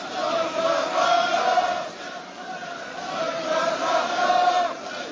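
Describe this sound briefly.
A large crowd of marching protesters chanting slogans in unison.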